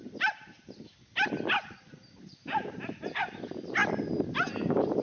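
Shetland sheepdog barking repeatedly: about a dozen short barks at an uneven pace, with a brief lull just before two and a half seconds in and the loudest barks near the end.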